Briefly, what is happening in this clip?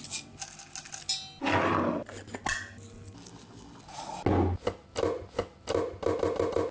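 Kitchen handling sounds while making karak tea.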